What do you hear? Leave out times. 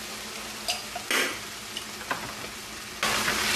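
Shredded vegetables and green and red pepper strips sizzling in a hot frying pan while a wooden spatula stirs and tosses them, with scattered knocks and scrapes of the spatula against the pan.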